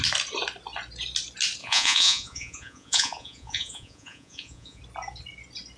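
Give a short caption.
Close-miked eating sounds: wet chewing and smacking on sauce-covered fried chicken, with sticky tearing as the meat is pulled apart by hand. Short irregular crackles throughout.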